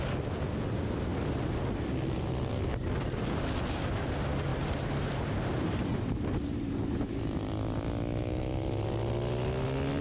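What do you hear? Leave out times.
Husqvarna supermoto's single-cylinder engine at racing speed, revs climbing and dropping through gear changes and corners, under heavy wind rush on the microphone.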